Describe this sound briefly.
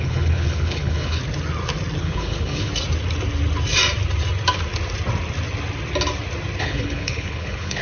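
Chopsticks stirring and turning cooked chicken pieces in a metal pot, with a few sharp clicks of the chopsticks against the pot, over a steady low rumble.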